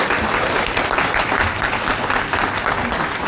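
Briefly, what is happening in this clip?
Audience applauding.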